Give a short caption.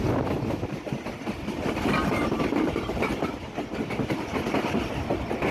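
Pakistan Railways passenger train running along the track, heard from aboard the moving coach: a steady rumble with a rapid clatter of wheels over the rail joints.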